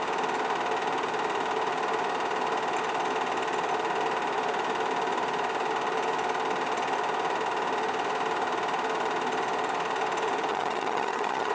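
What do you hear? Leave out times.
Film projector running steadily, an even mechanical whir from its motor and film transport, as heard on the sound of a silent home-movie film being played back.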